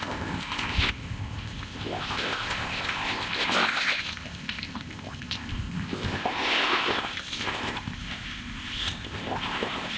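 Footsteps wading through shallow water along a sandy shore, each step a sloshing splash, about five in all, the loudest near the start and near the end. A steady low hum runs underneath.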